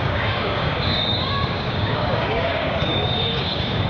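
Hubbub of many voices echoing through a large hall, with volleyballs repeatedly thudding off the floor on the courts.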